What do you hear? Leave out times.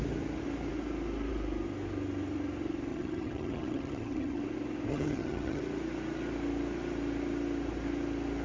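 Senci SC6000i inverter generator's petrol engine starting on its first start.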